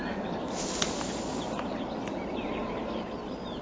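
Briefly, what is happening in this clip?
Small birds chirping over a steady outdoor background hiss.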